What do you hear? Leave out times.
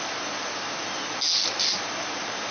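Bar clamps being fitted and tightened on a freshly glued wooden guitar neck blank.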